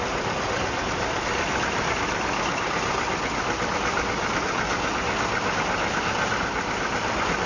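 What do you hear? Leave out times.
Case steam traction engine running, a steady mechanical noise without pauses.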